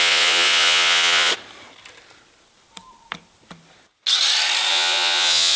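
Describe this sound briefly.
Power drill running in four bursts, driving screws into a wooden stump.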